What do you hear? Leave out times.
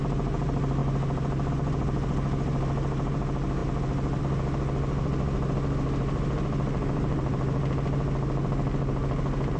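Helicopter's engine and rotor running steadily, a loud unchanging drone with a strong low hum.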